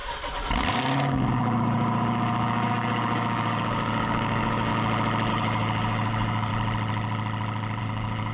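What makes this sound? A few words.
car engine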